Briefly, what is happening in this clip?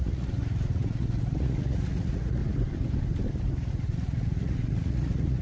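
Motorcycle engine running steadily while the bike is ridden through shallow muddy water running down a dirt road.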